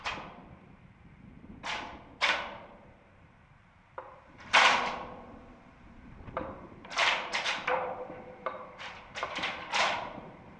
Traffic island, road, Reading, UK - Clanging wires inside a lamp post
On several occasions I'd noticed that the cables inside a lamp post on the A33 clang interestingly in the wind. It is as though long cables travel inside the lamp-post, and clang and swish around in high winds... it's quite a subtle sound and because it's on a dual carriageway, bordered on each side by dense, fast-moving traffic, I thought that isolating the sound from the environment by using a contact microphone might better help me to hear it. In this recording I attached a contact microphone to the lamp post with blu-tack and recorded in mono to my EDIROL R-09. I think it's amazing - you can really hear the wires twisting about inside the lamp-post, and whipping in the wind. I recorded from outside too, so you can hear the contrast, but I love knowing that this sound is happening whenever there is wind. I also love that it seems like a mistake - none of the other tall lamp posts make this sound, so maybe something isn't secured.
12 January 2015